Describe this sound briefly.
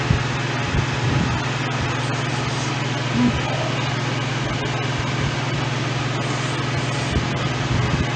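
A steady low hum in the room, with a few faint soft knocks and rustles as a crumbly butter, flour and sugar topping is scattered by hand from a stainless steel bowl onto a casserole dish.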